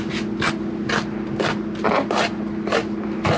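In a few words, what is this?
knife chopping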